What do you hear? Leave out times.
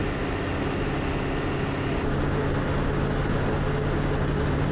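Steady engine drone and road noise inside a moving Eicher-chassis AC sleeper bus on the highway.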